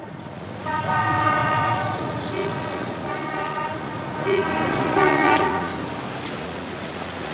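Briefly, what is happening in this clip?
Car horns honking over steady street traffic noise.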